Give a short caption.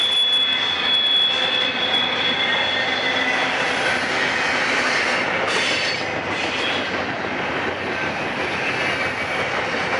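Double-stack intermodal container cars rolling past on steel wheels: a loud, steady clatter of wheels on rail.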